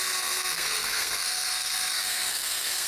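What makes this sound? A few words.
electric screwdriver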